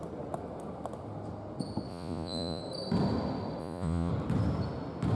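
A basketball bounced on a hardwood court four times, about once a second, as a player dribbles before a free throw. Just before the bouncing, a couple of high shrill tones sound for about a second.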